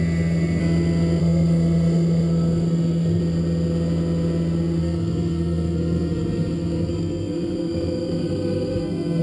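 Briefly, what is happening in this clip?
Haas Super Mini Mill 2 CNC vertical mill running its spindle at a steady speed while cutting a part held in the vise: a loud, unchanging machine whine made of several steady tones.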